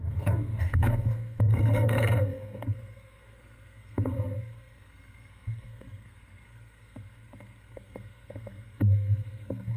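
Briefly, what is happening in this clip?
Steady low rumble of wind and wet road noise on a handlebar-mounted GoPro Hero 2 while cycling in the rain.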